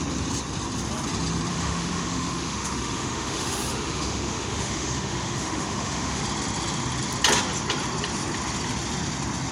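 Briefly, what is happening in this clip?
Diesel railway engine idling: a steady low rumble with a hum underneath.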